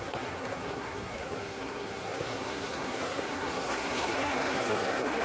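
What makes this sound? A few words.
flash flood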